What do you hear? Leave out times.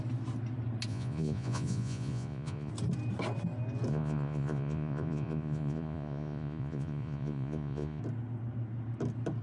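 Scattered clicks and light knocks of hands handling fiber cable at a fiber optic splice closure. A steady low mechanical hum runs underneath throughout.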